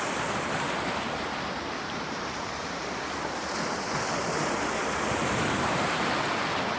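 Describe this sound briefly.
Sea surf: small waves breaking and washing up the shore.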